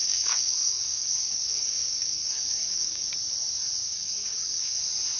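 Dense, steady, high-pitched insect chorus droning without a break, with a few faint rustles and ticks under it.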